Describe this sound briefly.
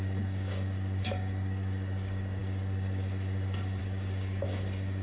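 Wooden spoon stirring and scraping chickpeas frying with tomato paste in a pot, with a light sizzle and a few sharp knocks of the spoon against the pot. A steady low hum runs underneath and is the loudest sound.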